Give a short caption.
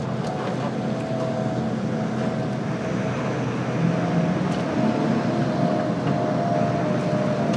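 High-reach demolition excavator running steadily with a faint whine, while its grab works rubble.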